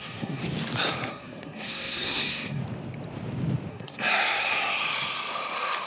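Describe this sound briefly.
A man breathing hard in heavy, breathy exhales, winded from climbing a steep snowy ridge.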